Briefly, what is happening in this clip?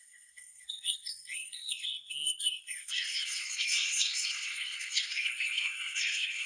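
Birds calling.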